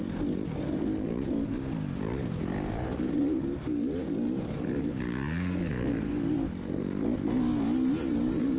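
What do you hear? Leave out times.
Two-stroke off-road motorcycle engine, a GasGas EX300, being ridden hard: the engine note rises and falls continually as the throttle is opened and rolled off.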